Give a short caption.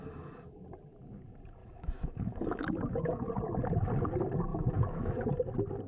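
Underwater scuba breathing: the diver's exhaled bubbles gurgling out of the regulator, swelling and fading with each breath, with two quieter lulls between breaths.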